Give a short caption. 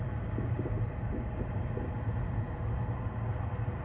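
Steady low rumble of turbulent dam tailwater heard underwater through a submerged action camera.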